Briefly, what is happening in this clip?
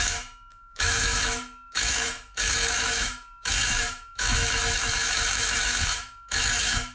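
DeWalt cordless impact driver hammering in about eight short bursts with brief pauses between, run back and forth to break seized, corroded bolts loose on a Leslie RS3L train horn.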